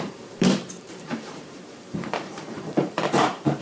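Packing blocks being pulled from a large cardboard box: a sharp knock about half a second in, then lighter knocks and rustling of cardboard, with a louder cluster of knocks near the end.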